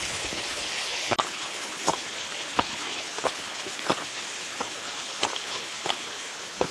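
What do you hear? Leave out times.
A hiker's footsteps on a rocky mountain path.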